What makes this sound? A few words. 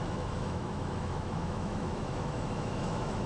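aircraft engine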